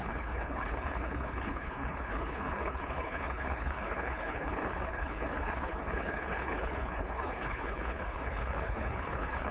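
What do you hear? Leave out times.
F-35B's Pratt & Whitney F135 jet engine and Rolls-Royce LiftFan running steadily on a ground run, lift fan door open: a constant rushing jet noise with a high whine held throughout.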